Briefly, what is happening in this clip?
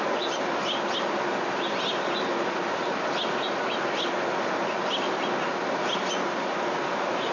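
House finches chirping: many short, high chirps repeating all through, over a steady background hiss.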